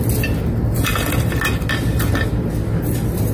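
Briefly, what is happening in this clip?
Pieces of fried okra being set by hand onto a plate.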